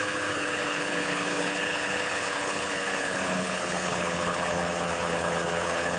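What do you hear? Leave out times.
Snowmobile engine on the move.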